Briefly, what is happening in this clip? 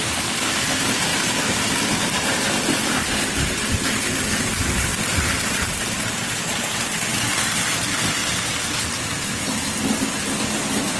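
Battery-powered Plarail Advance toy trains running on plastic track: a steady whirring rattle of small motors, gears and wheels.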